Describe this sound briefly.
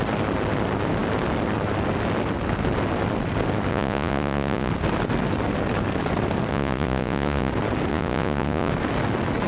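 Multi-rotor drone's electric motors and propellers running steadily, heard from the camera mounted on the drone itself: a dense, even whirring noise.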